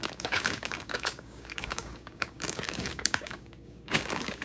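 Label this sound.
plastic bag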